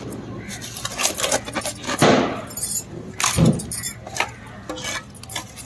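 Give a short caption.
Hand digging tool scraping and digging old soil out of a cement flowerpot around a jasmine plant, in irregular scrapes with metallic clinks, a few louder ones.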